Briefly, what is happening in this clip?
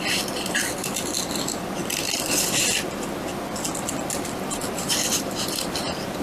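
Small scissors snipping paper, faint.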